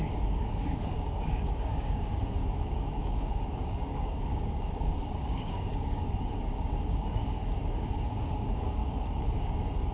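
Steady low rumble of a car's engine and tyres heard from inside the cabin as it creeps along in slow traffic.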